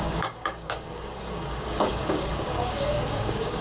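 A metal spoon clinks sharply against the cooking pan three times in the first second and once more about two seconds in. A steady low hiss runs under the clinks while the kadhi cooks.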